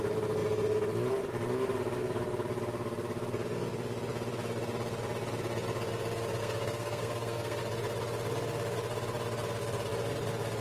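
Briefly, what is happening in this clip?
Brabham BMW BT52's 1.5-litre turbocharged BMW M12/13 four-cylinder Formula One engine running at a steady idle.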